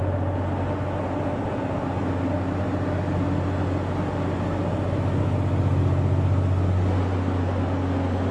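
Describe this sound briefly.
Cassiopeia sleeper train (E26-series coaches behind an EF64 electric locomotive) pulling out and rolling past at low speed, a continuous rail and wheel rumble.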